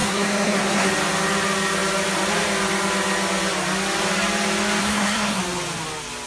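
DJI Mavic 2 Pro quadcopter hovering, its four motors and propellers giving a steady whirring hum with small shifts in pitch. After it is caught by hand about five and a half seconds in, the sound drops and the motors cut off abruptly near the end as it lands.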